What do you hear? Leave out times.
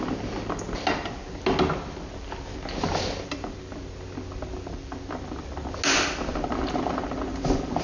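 Steel frame and levers of a hand-operated four-fold paper briquette press being worked by hand, just after it has broken.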